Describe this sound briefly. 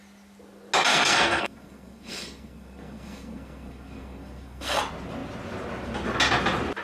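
A loaded barbell and weight plates scraping and clanking during a bench press.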